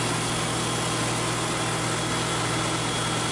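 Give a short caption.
Ford TW-25 tractor's turbocharged six-cylinder diesel idling steadily with the exhaust removed, with a thin, steady high whistle from the turbo over the engine note. The owner says the turbo is due for reconditioning.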